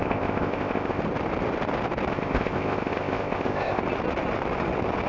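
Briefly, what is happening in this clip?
Strong wind blowing across the camera microphone, a steady, unbroken rushing noise.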